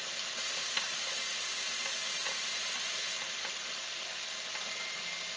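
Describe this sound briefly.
Food processor motor running steadily, its blade grinding bar-soap noodles together with borax and washing soda into powder.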